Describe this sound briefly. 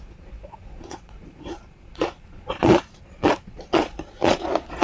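Ice being bitten and chewed close to a clip-on microphone: many sharp, irregular crunches one after another.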